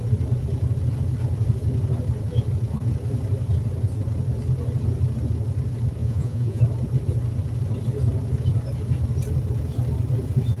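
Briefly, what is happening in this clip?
Steady low rumble of room tone with a few faint scattered clicks, no speech.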